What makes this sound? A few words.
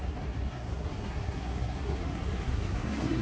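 diesel engine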